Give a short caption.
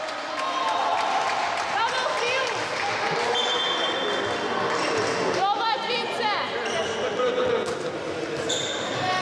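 A handball bouncing on a wooden sports-hall floor during play, repeated knocks throughout, mixed with the voices of players and people on the sideline.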